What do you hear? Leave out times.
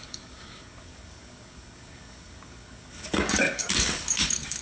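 A dog's collar tags jingling as the dog moves, in two short spells.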